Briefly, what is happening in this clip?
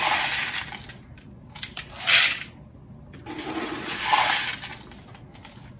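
Small plastic pieces scooped by cup from one plastic bucket and poured into another hanging bucket.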